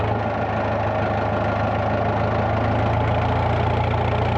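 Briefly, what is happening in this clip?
Tractor engine running steadily with a low, even hum.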